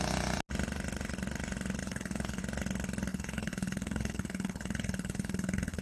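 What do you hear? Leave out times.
A few sharp clicks and knocks of handling.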